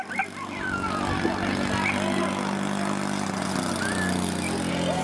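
An engine or motor running steadily at a constant speed, its pitch dipping slightly near the end.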